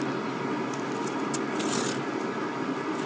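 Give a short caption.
Irregular short crackles of shredded paper strips rustling as they are handled and worked into a dove's nest, over a steady low room hum.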